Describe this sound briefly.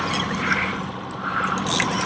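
Conventional fishing reel being worked by hand, a fast mechanical ratcheting and clicking in bursts, over the steady hum of an outboard motor.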